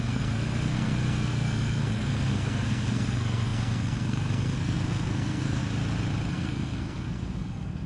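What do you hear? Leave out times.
Quad bike and off-road vehicle engines running and revving in a muddy track, the pitch rising and falling throughout.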